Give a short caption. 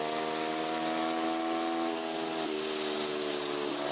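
Small motorcycle engine running under way, its pitch climbing as it accelerates and dropping suddenly several times as the throttle is eased or a gear is changed.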